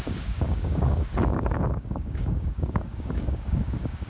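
Strong, gusty wind buffeting the phone's microphone: a loud, uneven low rumble that surges with each gust.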